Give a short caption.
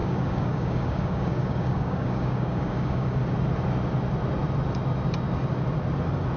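1979 Ford Thunderbird's V8 and tyre and road noise at highway cruising speed, heard from inside the cabin: a steady low drone.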